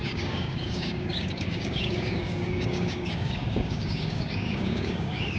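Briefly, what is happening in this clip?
Caged zebra finches and budgerigars chirping: many short high calls in quick succession over a steady low background rumble.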